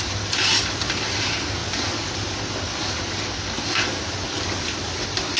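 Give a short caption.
A spoon scraping and knocking against a metal steamer tray while steamed glutinous rice is stirred.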